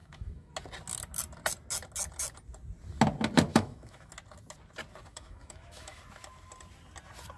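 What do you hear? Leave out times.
Small socket ratchet clicking in quick runs as the 10 mm screw holding the air filter box is undone, mixed with dull knocks and handling noises from hands working in the engine bay.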